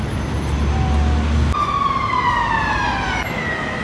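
Emergency vehicle siren wailing: a loud tone starts a little under halfway in, falls slowly in pitch, then begins to rise again near the end. A low rumble underlies the first part.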